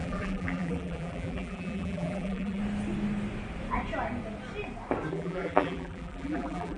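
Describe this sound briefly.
Large-store ambience.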